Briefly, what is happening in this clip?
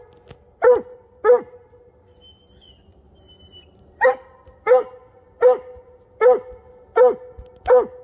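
Mountain cur dog barking treed at the foot of a tree with a raccoon up it.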